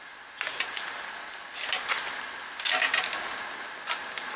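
Plastic fork scraping and clicking against a plastic takeout tray while scooping up cauliflower rice. The clicks come in a few short bursts, the loudest about three seconds in.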